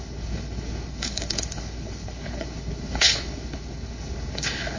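Pages of a hardcover picture book being opened and turned: a few light clicks and rustles, a sharp paper swish about three seconds in, then a softer rustle near the end.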